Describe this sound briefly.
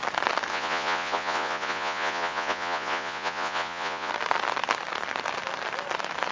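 Steady rain falling, a dense, even crackle of many small drops.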